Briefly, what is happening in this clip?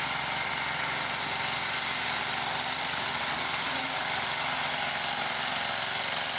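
Small stationary engine on a train-washing cart running steadily to drive a pressure washer, with the steady hiss of its water jet spraying the carriage side.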